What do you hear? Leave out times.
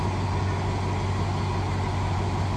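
Alsthom diesel-electric locomotive idling while the train stands at the platform, a steady low hum with an even drone above it.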